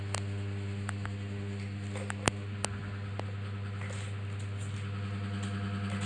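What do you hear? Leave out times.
Kitten playing at a plastic ball-track tower toy on a plastic sheet: scattered light clicks and rustles.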